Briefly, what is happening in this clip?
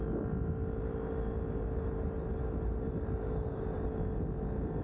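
Kawasaki Ninja 250R's parallel-twin engine with aftermarket headers and exhaust, under way on the road.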